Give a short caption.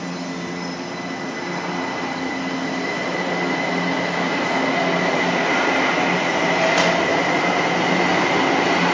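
São Paulo Metro Line 1 train running on the track through the underground station.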